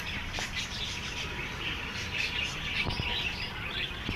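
Many small birds chirping at once, a steady busy twittering, with a couple of short sharp knocks about three seconds in and another near the end.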